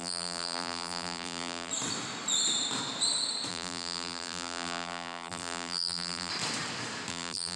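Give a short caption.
Basketball bouncing on a hardwood gym floor.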